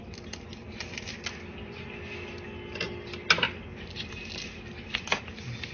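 Kitchen scissors snipping open a small plastic sachet, a few sharp clicks and snips with the loudest about halfway through, over a faint steady hum.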